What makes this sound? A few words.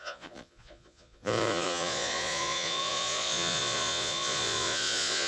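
cut-off saw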